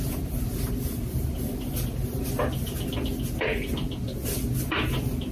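Felt whiteboard eraser wiping a whiteboard: mostly faint, with three short scuffs of the eraser on the board, the loudest about three and a half seconds in, over low room hum.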